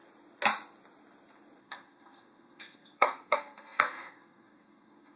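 A utensil clinking against a baking dish while cooked pasta is stirred through meat sauce and ricotta. About six sharp clinks come at uneven intervals, three of them close together about three seconds in.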